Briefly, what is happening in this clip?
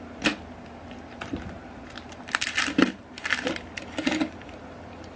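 Plastic moisture-absorber tub being handled and pried at: scattered clicks and crinkles of plastic in several short clusters.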